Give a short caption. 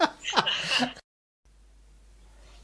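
Two men laughing hard in rapid, repeated bursts, in two bouts with a short lull between them.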